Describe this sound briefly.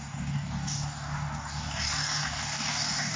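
Background vehicle noise: a steady low engine hum.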